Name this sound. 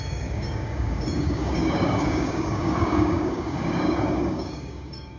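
crossing bell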